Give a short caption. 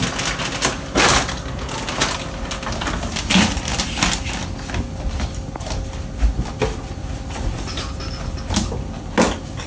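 Irregular clicks, rustles and light knocks of things being handled at a kitchen counter and sink, including plastic zip bags.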